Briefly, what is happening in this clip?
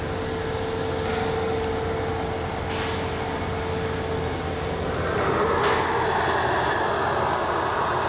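EXAIR Line Vac air-powered conveyor running, rushing air and plastic pellets rattling through it into the hopper, over a steady low machine hum.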